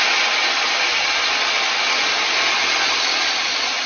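Power cutting tool running steadily, cutting through the metal power steering line at the steering gearbox.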